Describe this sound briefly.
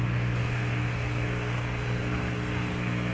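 Steady electrical hum with static hiss on the Apollo radio voice channel between transmissions.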